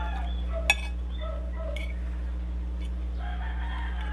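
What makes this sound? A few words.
rooster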